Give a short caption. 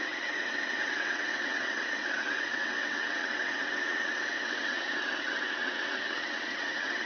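Handheld gas torch burning with a steady hiss, its flame heating the copper stub pipes on a refrigerator compressor to loosen their brazed joints.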